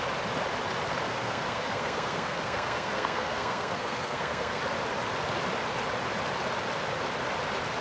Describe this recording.
Streams, Zoom H2n MS+XY +Sptial Audio